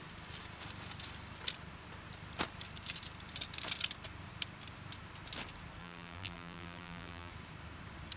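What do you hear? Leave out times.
Tent poles of a single-wall mountaineering tent being handled and fitted together on dry grass.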